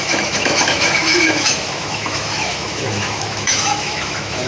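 A flat spatula scraping under a crisp dosa on a stone griddle and folding it over, a few short scrapes and clicks with a sharp clack near the end.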